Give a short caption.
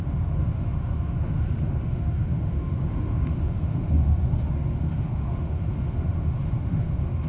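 Steady low rumble of an electric passenger train running at speed, heard from inside the carriage.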